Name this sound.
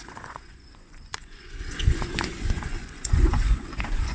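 footsteps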